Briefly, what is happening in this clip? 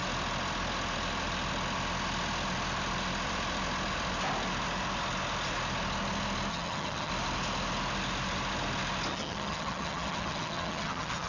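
Caterpillar D7R Series II bulldozer's diesel engine idling steadily.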